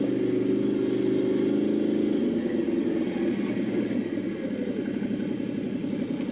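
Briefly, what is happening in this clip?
Can-Am 800R ATV's V-twin engine running under way, heard from the rider's seat, its pitch rising and falling with the throttle.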